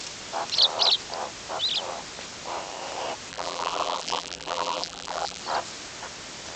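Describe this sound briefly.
A group of meerkats grooming each other and huddling together close to the microphone.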